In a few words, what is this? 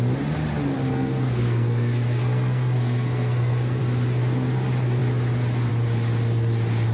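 jet ski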